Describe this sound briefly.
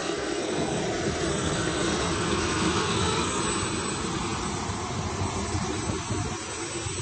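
Model jet turbine of a 1:4 scale F-104 Starfighter replica running on the ground: a steady jet rush with a thin high whine, swelling and easing slowly.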